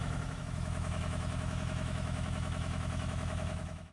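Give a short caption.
Small tractor's engine running steadily.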